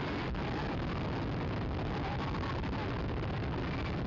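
Fireworks finale barrage: many aerial shells bursting at once, their booms running together into a loud, continuous rumble with a few sharper cracks.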